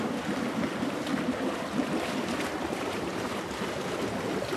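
Jacuzzi jets bubbling steadily in a small pool, an even churning of water.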